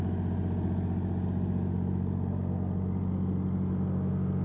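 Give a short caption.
John Deere 5204 tractor's three-cylinder diesel engine running steadily under load while pulling a disc harrow through the soil.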